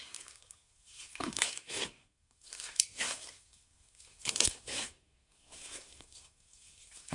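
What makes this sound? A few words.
slime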